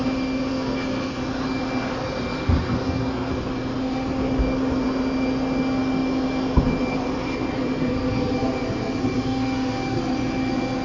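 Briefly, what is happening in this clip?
Electric leaf blower running steadily with a constant motor whine and rushing air.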